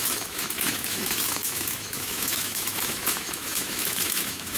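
Footsteps crunching over broken debris: a rapid, irregular crackle of sharp clicks and crunches.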